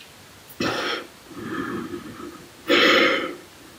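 A woman's faint, breathy exhalations, two short ones about two seconds apart, in time with the repetitions of a lying core exercise.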